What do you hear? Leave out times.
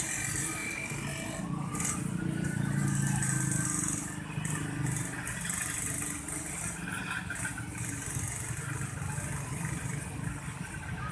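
A convoy of motor scooters riding past with their engines running.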